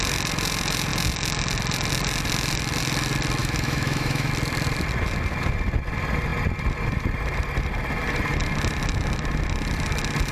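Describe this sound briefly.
Motorcycle engine running steadily on the move, with heavy wind rush over the microphone and road noise.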